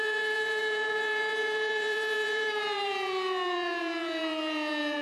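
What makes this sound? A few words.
civil defense siren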